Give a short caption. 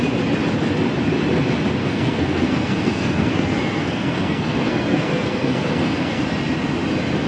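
Double-stack container train rolling past, its well cars' wheels on the rail making a steady rumble and clatter.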